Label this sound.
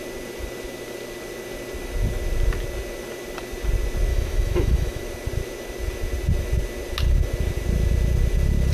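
punch tool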